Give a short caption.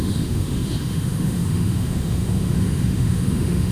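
Steady low rumble of outdoor city ambience.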